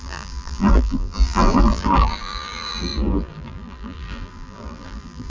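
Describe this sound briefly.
Underwater, a diver breathing on a regulator.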